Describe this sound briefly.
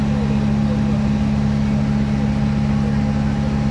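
Motorboat engine running steadily, a constant low drone that stays at one pitch.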